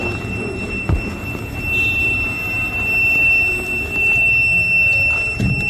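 Hyderabad Metro train squealing: a steady high-pitched squeal over the low rumble of the running train, cutting off near the end. Two sharp knocks, about half a second in and near the end.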